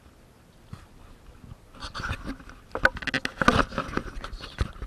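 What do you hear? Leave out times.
Indistinct, muffled voice heard in several irregular bursts with pauses between.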